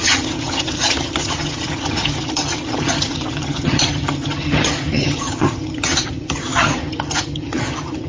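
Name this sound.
stirring pan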